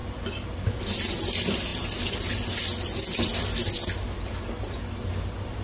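Kitchen tap running into the sink for about three seconds, starting about a second in and shutting off.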